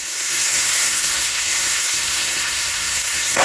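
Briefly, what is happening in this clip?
Diced potatoes frying in oil with onion-tomato masala in a pan, sizzling steadily, while a spatula scrapes and clicks against the pan as they are stirred.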